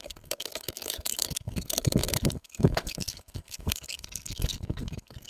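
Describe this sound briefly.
Green casting sand being packed into a wooden mould box, pressed in by hand and stamped down with a boot: a run of irregular gritty crunches and dull thuds.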